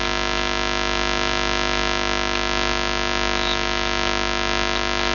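Steady electrical mains hum, a buzz made of many steady tones stacked together, unchanging throughout.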